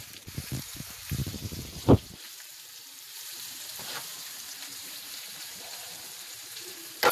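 Chicken wings frying in oil in a cast-iron skillet, a steady sizzle. A sharp knock comes about one and a half seconds in, and a louder short clatter near the end.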